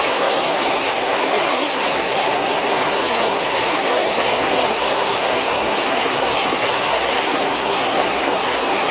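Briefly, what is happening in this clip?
Steady rushing water of a stream, a dense even hiss whose character shifts abruptly a few times.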